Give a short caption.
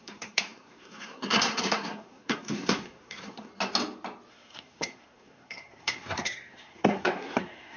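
Kitchen clatter: an irregular run of knocks, clinks and short scrapes from dishes and utensils being handled.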